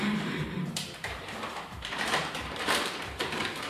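Plastic candy bag crinkling and rustling as it is handled, in several short bursts.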